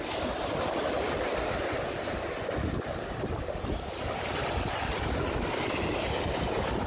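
Rough surf breaking and washing on a sandy beach, with wind buffeting the microphone in gusts.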